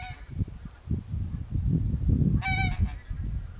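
Goose honking: two clear, half-second honks about three seconds apart, over uneven low-pitched noise.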